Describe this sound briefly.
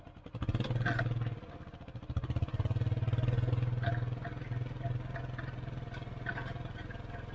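Polaris Ranger 570 UTV engine running under load as it drags a box blade with its spikes down through dirt and sticks, with knocks and rattles from the blade and its tines.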